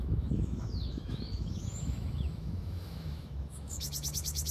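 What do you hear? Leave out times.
Caged bananaquit (sibite) singing.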